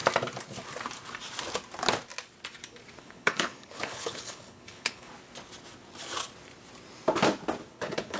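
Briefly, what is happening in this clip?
Unboxing noise: cardboard packaging and plastic wrap crinkling and rustling, with irregular clicks and knocks of hard plastic Nerf blaster parts being taken out and handled.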